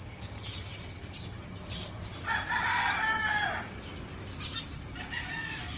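A rooster crowing: one long call starting about two seconds in and falling away at its end, then a fainter call near the end, over a steady low hum.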